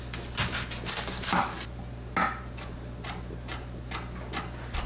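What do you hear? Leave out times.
Chef's knife slicing a red onion on an end-grain wooden cutting board: a few loud knife strikes on the wood.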